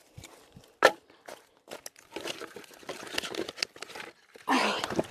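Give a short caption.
Dry firewood sticks being gathered.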